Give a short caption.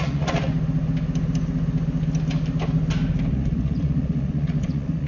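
Chevrolet Silverado Z71 pickup's engine idling steadily.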